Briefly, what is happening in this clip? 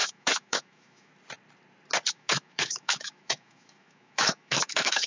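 Tarot cards being shuffled by hand.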